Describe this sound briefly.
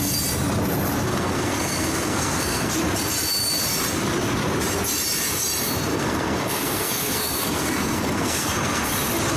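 Freight train rolling past close by.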